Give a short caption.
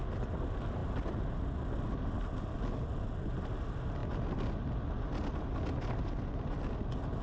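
Wind rushing over the microphone of a camera riding on a road bicycle at descending speed, mixed with tyre and road noise. The noise is loud and steady and never lets up.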